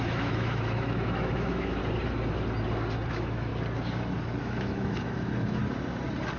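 A heavy vehicle's engine idling steadily, a constant low hum with a noisy rumble over it.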